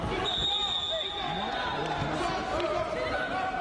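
Many voices of spectators and coaches calling out at once in a large hall during a wrestling bout, with thuds mixed in. A high steady tone sounds from about half a second in for about two seconds.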